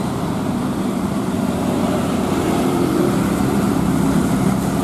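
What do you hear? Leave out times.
Diesel engine of a loaded Mitsubishi Canter dump truck pulling uphill, a steady, loud drone with passing motorbike and traffic noise.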